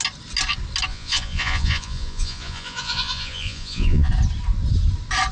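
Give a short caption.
Goats moving along.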